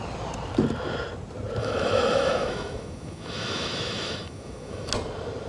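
Two long breaths, one after the other, then a single sharp click near the end as the AR-15 rifle is handled and brought to the shoulder. There is a smaller knock about a second in.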